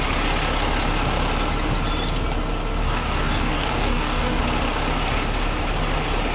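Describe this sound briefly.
Heavy rotator tow truck's diesel engine running steadily while winching a pickup up an embankment.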